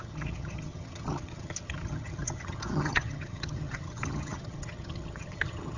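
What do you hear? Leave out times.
British Shorthair cat eating wet food from a stainless steel bowl: faint, irregular wet chewing clicks and smacks, with a few louder ones.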